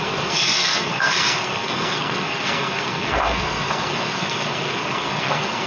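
Egg frying in butter in a cast-iron pan, a steady sizzle, with a few short scrapes and knocks of utensils on dishes.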